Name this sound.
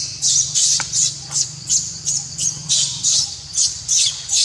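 monkey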